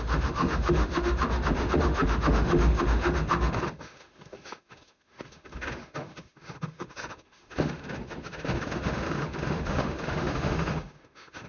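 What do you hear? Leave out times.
Folding saw blade of a Mikov Praktik pocket knife rasping back and forth through a fresh branch clamped in a vise, in runs of strokes broken by several short pauses. The blade is one the owner found dull and prone to jamming in the cut.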